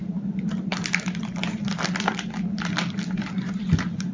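Irregular crinkling and crackling of a Pocky snack packet being handled, over a steady low hum.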